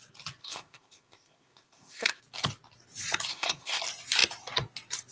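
Pokémon trading cards being handled and slid against one another: short dry clicks and scrapes, sparse at first and coming thicker from about two seconds in.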